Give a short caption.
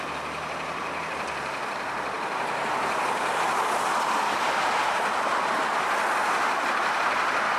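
A TTC city bus's engine running close by.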